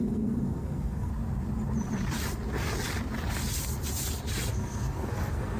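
Steady low rumble of outdoor wind or background noise, with a run of short rustles from about two to five seconds in and a few faint high chirps.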